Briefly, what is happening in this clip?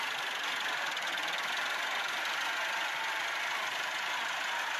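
Massey Ferguson 385 tractor's diesel engine running steadily and loudly, with no pauses or changes in speed.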